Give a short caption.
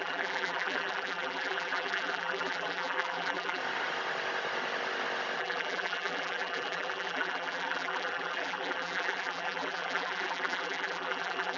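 A motor running at a steady speed: an even mechanical noise with several faint steady whining tones through it, never changing in speed or loudness.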